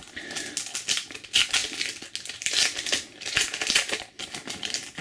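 A Panini Adrenalyn XL trading-card pack's wrapper crinkling and crackling irregularly as it is handled and opened by hand.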